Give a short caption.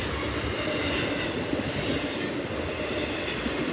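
Intermodal freight train of container and trailer flatcars rolling past: steady rumble and clatter of steel wheels on the rails, with high wheel squeal at times.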